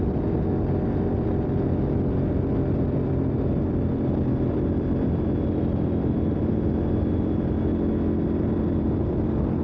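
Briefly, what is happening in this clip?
KTM 890 Adventure R's parallel-twin engine running under way with a passenger aboard.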